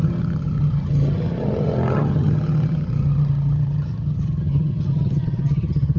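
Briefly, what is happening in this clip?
Yamaha NMAX scooter's single-cylinder engine running loudly through a Prospeed Black Series aftermarket exhaust with its dB killer baffle removed.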